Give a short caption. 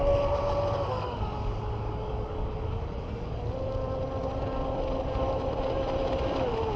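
Traxxas M41 Widebody RC boat's brushless electric motor whining at speed.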